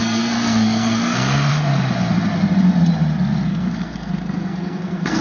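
UAZ-469 engine revving under load as the jeep climbs a steep dirt slope: the pitch rises, dips about one and a half seconds in, then climbs again and holds. Near the end the sound changes abruptly to a different engine note.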